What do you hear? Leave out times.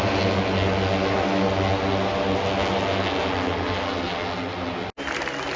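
Propeller aircraft flying over, its engine a steady drone.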